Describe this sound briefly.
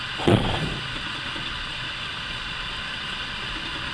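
Screwdriver and Daisy Powerline 880 air-rifle parts handled while the rear sight is screwed on.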